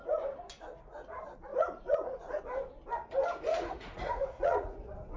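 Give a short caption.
Dogs in shelter kennels barking repeatedly, many short barks overlapping with no pause.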